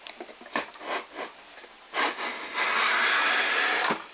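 Handling noise: a few light knocks, then about two seconds of scratchy rubbing as the phone brushes against the toy barn's plastic walls.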